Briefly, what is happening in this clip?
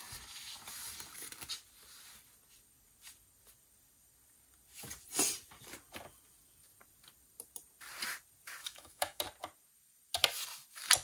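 Typing on a computer keyboard.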